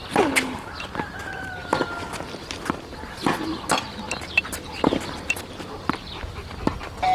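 Tennis rally on a hard court: sharp knocks of racket strikes and ball bounces, roughly every second and a half. A steady beeping tone comes in near the end.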